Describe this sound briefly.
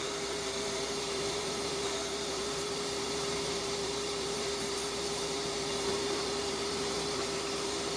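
Workshop machinery running steadily.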